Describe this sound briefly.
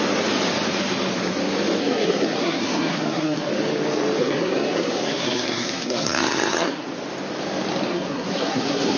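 A large group of cruiser and touring motorcycles riding slowly together, many engines running at once with shifting pitches.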